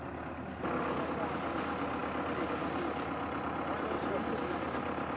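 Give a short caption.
Tractor diesel engine running steadily close by, with many people talking over it.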